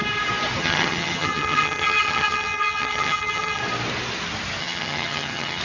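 A vehicle horn honks twice: a short blast at the start, then a longer steady blast of about two seconds. Underneath are heavy rain and street traffic noise.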